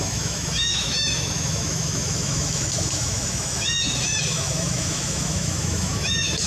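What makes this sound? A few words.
animal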